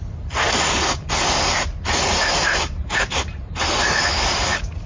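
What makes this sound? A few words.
compressed air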